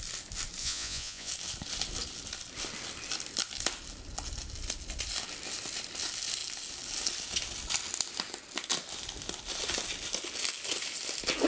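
Plastic bubble wrap crinkling and crackling under the fingers as they pick at the taped wrapping around a lightsaber hilt, a continuous run of many small sharp clicks.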